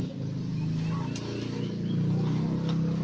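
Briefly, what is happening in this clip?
An engine running steadily, its pitch stepping up and down a few times, with faint voices now and then.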